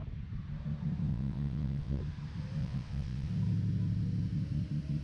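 Nissan Skyline R34 25GT Turbo's RB25DET turbocharged straight-six idling steadily with a low, even hum.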